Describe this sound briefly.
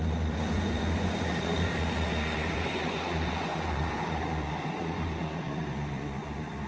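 ScotRail Class 158 diesel multiple unit pulling out of the station, its underfloor diesel engines drumming as it accelerates away.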